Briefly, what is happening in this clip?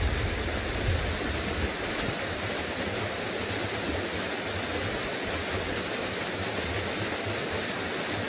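A small creek running steadily over its bed, an even rush of flowing water.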